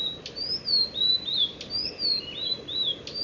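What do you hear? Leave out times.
Male blue-and-white flycatcher singing.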